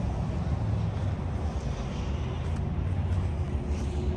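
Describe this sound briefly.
A steady low rumble of outdoor background noise, with no distinct engine or voice.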